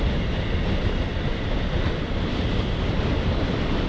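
Steady wind rush over the microphone and motorcycle road noise while cruising at speed, a loud, even rumble with no distinct engine note.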